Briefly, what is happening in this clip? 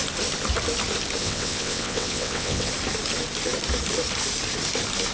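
Coloured ink shaken from cups and spattering onto a large sheet of paper: a soft, steady patter and hiss of fine droplets, with a few faint low thumps.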